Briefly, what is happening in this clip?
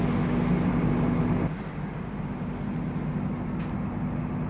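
Diesel engines of fire engine and ambulance idling, a loud steady hum over the hiss of heavy rain.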